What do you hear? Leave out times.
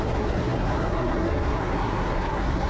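Steady wind and road noise from riding a bicycle in the rain: a constant low rumble of wind on the microphone with a hiss over it.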